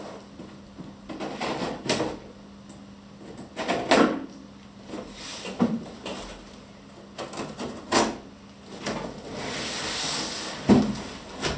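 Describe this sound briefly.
A large cardboard box being handled and set down on a wooden table.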